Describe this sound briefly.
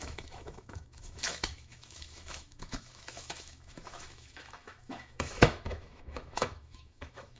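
Plastic shrink wrap being torn and crinkled off a sealed trading-card box, with a few sharp knocks as the box and its round metal tin are handled.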